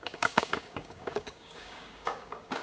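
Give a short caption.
Hard plastic parts of a pedestal fan clicking and knocking as they are handled and worked apart.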